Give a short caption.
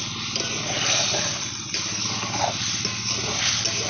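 Spice masala sizzling in hot oil in a metal karai with water just added, the gravy coming to a boil. It is stirred with a metal spatula that scrapes and clicks against the pan.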